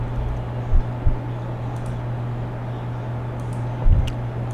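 A few scattered computer keyboard and mouse clicks, the loudest a tap with a low thump about a second in, over a steady low hum.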